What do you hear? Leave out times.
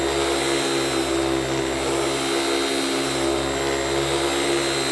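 Vacuum cleaner switching on.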